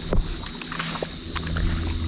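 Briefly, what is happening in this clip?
Shallow creek water trickling over a sandstone ledge under a steady, high-pitched insect drone.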